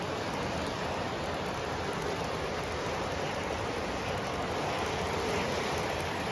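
O gauge model freight train rolling past close by on the layout's track: a steady, even rushing noise of wheels on rail and running motors.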